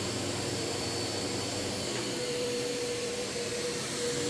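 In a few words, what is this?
vacuum cleaner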